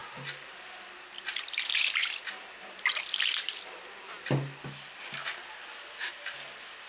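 Water sprinkled by hand onto steamed couscous grains in a clay dish and rubbed in: two short splashy rustles, about one and a half and three seconds in.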